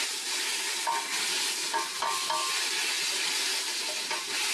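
Raw chicken pieces sizzling in hot olive oil in a stainless steel pot, a steady hiss, with a few ringing metal clinks against the pot, the sharpest about two to two and a half seconds in.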